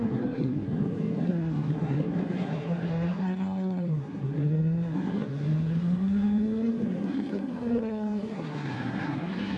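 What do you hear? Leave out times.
Drift cars' engines revving up and down over and over as the cars slide, with tyre squeal.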